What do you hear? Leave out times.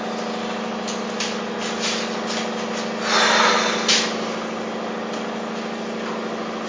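Steady low hum in the room.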